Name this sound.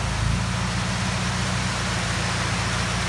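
dump truck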